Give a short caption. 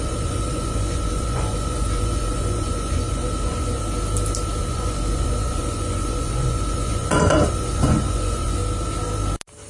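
Scattered light clicks and taps of kitchenware, a steel saucepan against a plastic container, over a steady low hum with a faint high whine.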